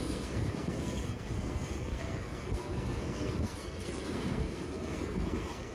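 Coal cars of a freight train rolling past: a steady rumble of steel wheels on rail, with a few sharper clacks from the wheels.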